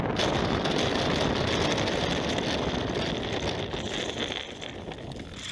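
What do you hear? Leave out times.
Loud rushing and rattling noise from the Sky Hunter RC plane on the ground, picked up by its own onboard camera: wind, motor and the landing wheels on rough dirt.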